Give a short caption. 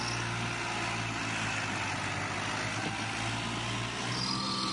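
Tractor diesel engines revving hard under heavy load while pulling a grain-laden trailer stuck in mud.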